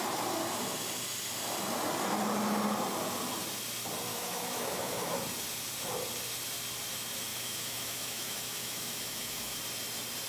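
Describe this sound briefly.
Thermwood C-40 3-axis CNC router running, its head traversing over the table.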